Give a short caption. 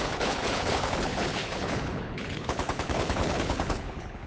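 Rapid automatic rifle fire in repeated bursts.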